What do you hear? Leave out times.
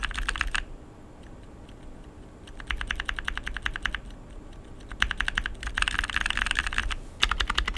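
Typing on a custom 60% mechanical keyboard with lubed 65 g Zealio tactile switches, PBT DSA keycaps, an aluminium plate and an acrylic case. Quick runs of key clacks with short pauses between them. The bottoming-out is dampened, and the lubed stabilisers have no rattle.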